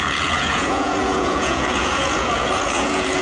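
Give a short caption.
Several motocross race bikes' engines running hard on the track, revving up and down as riders pass.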